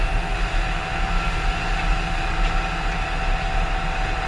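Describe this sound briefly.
John Deere 6110 tractor's four-cylinder diesel engine and drivetrain running steadily, heard from inside the cab, with a constant low drone and steady whining tones over it.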